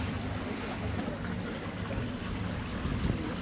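Wind buffeting the microphone and water lapping, over a steady low hum.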